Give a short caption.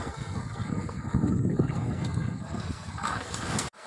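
Water splashing and sloshing as people wade and swim through a shallow river, many irregular splashes.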